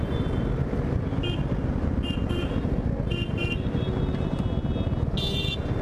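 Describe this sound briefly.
Heavy traffic with motorcycle and vehicle engines idling in a steady low rumble, while horns honk again and again in short beeps.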